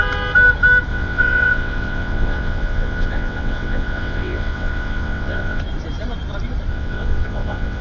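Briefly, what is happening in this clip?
Steady city street traffic.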